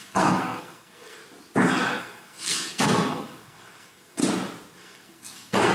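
A man breathing hard from exertion: forceful exhaled puffs of breath, about one a second, each starting sharply and trailing off.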